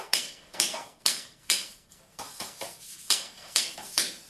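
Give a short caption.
Hammering.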